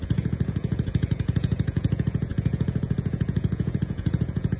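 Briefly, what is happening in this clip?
Small gasoline engine on a walk-behind two-wheel tractor, straight-piped through a 2.5 to 3-inch pipe into a 6-inch exhaust tip, idling steadily as it warms up after a cold start.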